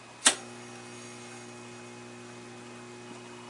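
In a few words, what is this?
power supply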